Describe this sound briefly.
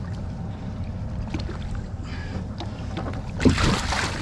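A steady low rumble of the boat on the water.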